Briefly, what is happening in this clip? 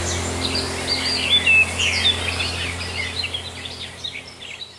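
Birds chirping over a steady low hum.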